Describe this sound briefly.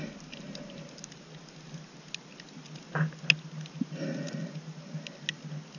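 Underwater sound from a camera held below the surface over a coral reef.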